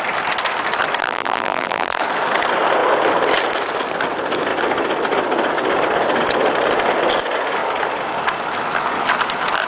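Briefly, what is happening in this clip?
16mm-scale live-steam De Winton vertical-boiler quarry locomotive running on a garden railway.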